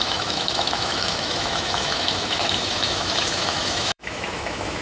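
Marinated boneless chicken pieces sizzling and crackling as they deep-fry in hot oil in a kadai, steady with small pops. The sound drops out for a moment about four seconds in.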